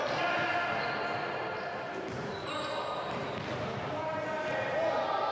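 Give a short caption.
Basketball game play on an indoor hardwood court: the ball bouncing and players' voices calling out, echoing through a large gym hall.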